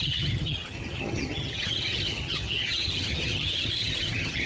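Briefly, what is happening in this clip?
Birds chirping, a dense run of short, high, overlapping chirps and calls with no pauses.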